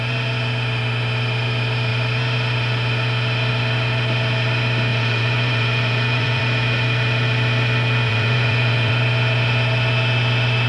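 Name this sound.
wood lathe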